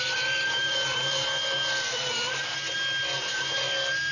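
Handheld pneumatic angle tool (air die grinder type) running at high speed with a steady high whine, dipping slightly about halfway through, as it is worked against the rusted steel of a van's rocker panel during cutting out of the rotten sill.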